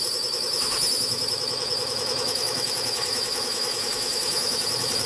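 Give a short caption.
Milling machine spindle running a boring head through a finishing cut in a metal plate, hand-fed down slowly on the fine feed.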